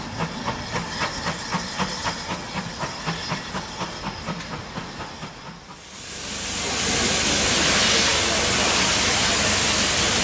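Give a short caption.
Steam locomotive working.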